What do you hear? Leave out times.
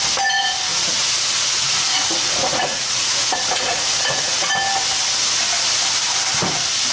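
Battered chicken of the woods mushrooms deep-frying in oil in a cast-iron skillet, a steady sizzle.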